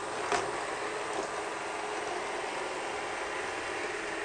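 ILIFE V7S Pro robot vacuum running over carpet: a steady, surprisingly quiet hum of motor and suction fan with a faint steady tone, and one light click about half a second in.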